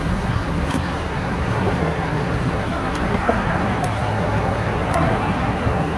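A motor running steadily with a low drone, under a steady hiss, with a few faint ticks scattered through.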